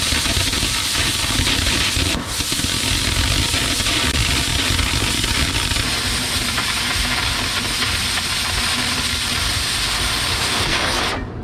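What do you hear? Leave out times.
Oxy-fuel cutting torch cutting steel plate: a loud, steady hiss of the cutting jet.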